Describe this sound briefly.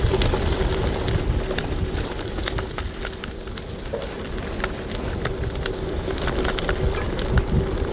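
Bicycle tyres rolling over a dirt track covered in fallen leaves, with leaves and twigs crackling under the wheels and small knocks and rattles from the bike. A low rumble of wind on the microphone and a faint steady hum run underneath.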